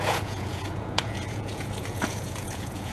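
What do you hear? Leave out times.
Rock salt being spread by hand on a concrete walkway: grains scattering and crunching on the pavement under footsteps, with a few louder crunches.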